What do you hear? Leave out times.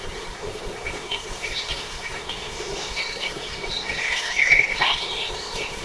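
Several birds singing and chirping in a wild chorus: short calls and quick runs of repeated notes, some rising, scattered throughout over a steady background hiss.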